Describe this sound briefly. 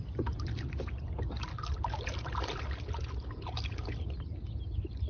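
Water pouring and splashing as a plastic tub holding caught crucian carp is emptied into a pond, with small splashes and knocks throughout.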